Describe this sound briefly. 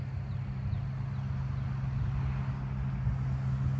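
A motor vehicle's engine hums steadily at a fixed low pitch and grows gradually louder.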